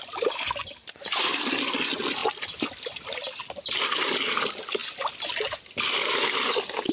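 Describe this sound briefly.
Water poured from a plastic dipper splashing into a plastic bucket, with a steady run of water.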